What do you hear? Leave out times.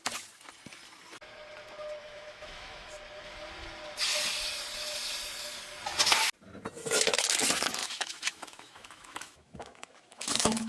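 A car tyre rolls over and crushes a series of objects on asphalt: water beads, a packaged sausage and a small plastic toy bus. Each is heard as a separate burst of squishing, crunching or cracking.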